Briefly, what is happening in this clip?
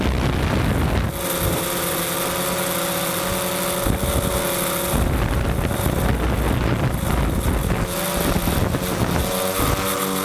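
Quadcopter's electric motors and propellers whirring, heard from its onboard camera.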